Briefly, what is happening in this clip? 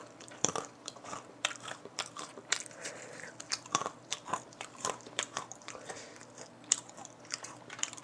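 Close-miked crunching and chewing of spicy seasoned peanuts, a steady run of sharp, irregular crunches.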